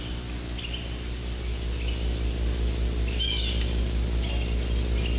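Steady high-pitched insect drone, with a few brief bird calls at the start, in the middle and near the end, over a low steady hum.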